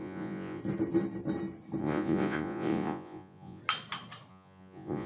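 Metal spoon scraping around inside a small ceramic bowl, with two sharp ringing clinks of the spoon against the bowl about three and a half seconds in.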